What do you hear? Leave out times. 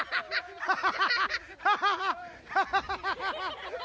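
Hearty laughter.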